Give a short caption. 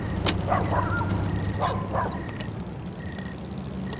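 Light clicks of a small metal tool working at a sign plaque's post mount.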